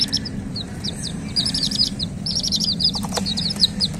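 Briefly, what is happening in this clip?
Chicken chicks peeping continuously: rapid high-pitched peeps in quick series, one after another throughout, over a steady low hum.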